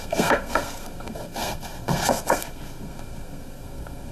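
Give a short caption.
A chef's knife slicing lengthwise through Chinese eggplant and knocking down onto a wooden end-grain cutting board: several separate cuts with sharp knocks.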